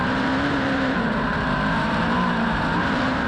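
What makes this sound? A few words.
race car engine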